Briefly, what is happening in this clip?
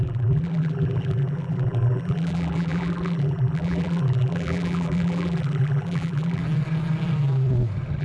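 Quad bike (ATV) engine heard close up from on board, revving hard and repeatedly rising and falling in pitch as the throttle is worked through the turns of a dirt trail.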